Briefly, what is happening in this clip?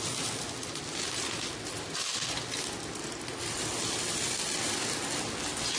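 Marinated leg of mutton sizzling on a charcoal barbecue grill.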